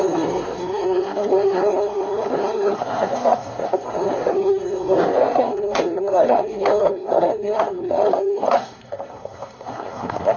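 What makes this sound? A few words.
toy car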